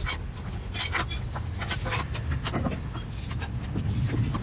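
Wheel brace turning the lug bolts of a VW Polo's alloy wheel to take them out: a string of irregular metal clicks and taps.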